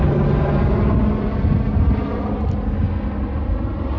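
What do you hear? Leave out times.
Helicopter flying overhead, its rotor and engine sound sweeping with a phasing whoosh as it passes.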